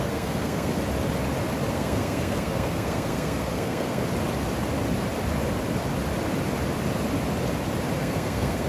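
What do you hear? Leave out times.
Steady rush of a small mountain river's flowing water.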